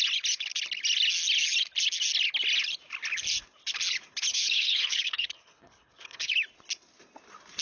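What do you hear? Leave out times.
Show-type budgerigars chattering and warbling: dense, fast chirping with a few brief breaks.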